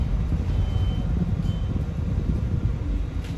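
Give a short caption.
Sunwin SWB6127EV electric bus on the move: a steady low road and drive rumble, with the electric motor's faint whine gliding up and down in pitch.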